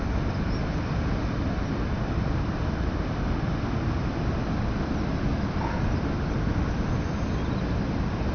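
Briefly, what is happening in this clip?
A steady rushing background noise, even in level throughout, with no separate sounds standing out.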